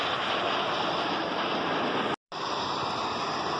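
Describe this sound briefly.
Steady rushing roar of jet aircraft flying overhead.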